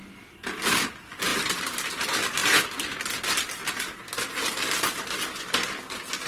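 A small dog chewing and tearing at a paper napkin: a rapid, irregular crinkling crackle that starts about half a second in.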